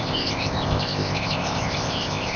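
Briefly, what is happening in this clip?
Many songbirds chirping and singing at once over a steady background hiss, with a low hum underneath that shifts pitch now and then.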